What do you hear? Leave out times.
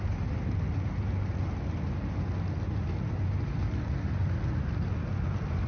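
Steady rain falling, with a low hum underneath.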